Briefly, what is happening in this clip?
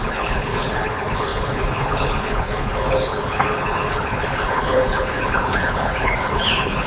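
Forest ambience: a steady high-pitched insect drone with many short bird chirps and calls scattered over it.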